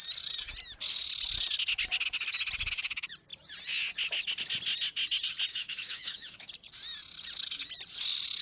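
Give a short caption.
Bird-lure recording of many small wild birds: dense, unbroken high-pitched chirping and twittering in rapid short notes.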